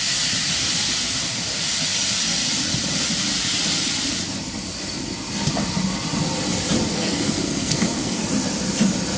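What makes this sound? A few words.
steam locomotive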